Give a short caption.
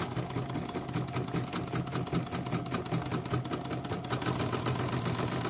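CNY portable embroidery machine stitching at speed: a fast, even needle clatter with a steady motor hum. It runs without stopping, its new spindle sensor fitted after a 'spindle locked' fault.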